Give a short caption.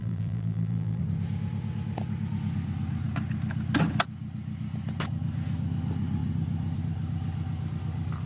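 1992 Subaru Impreza WRX's turbocharged flat-four starting on the starter: a few clicks.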